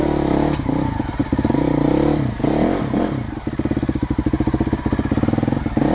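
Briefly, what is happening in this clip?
Dirt bike engine revving up and down over and over, blipped in low gear as the bike climbs over rocks and up a steep dirt trail. The bike knocks and clatters over the stones.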